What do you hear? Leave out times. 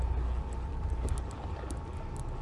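Steady low rumble of a boat at sea, its idling engine mixed with wind on the microphone, under a faint steady hum.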